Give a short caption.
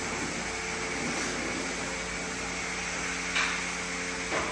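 Car wash tunnel machinery running steadily: a hum with several steady tones over an even hiss, with a few sharp knocks.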